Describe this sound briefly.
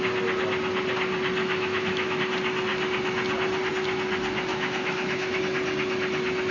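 Märklin H0 model steam locomotive running on track: a steady hum with a rapid, fine rhythmic rattle of wheels and running gear.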